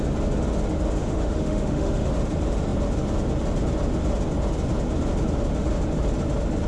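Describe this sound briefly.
Diesel locomotive's diesel engine running steadily under load into a water load rheostat, at about 80 kW, as it is run in after a major overhaul. The deep engine drone is heard from inside the locomotive's cab.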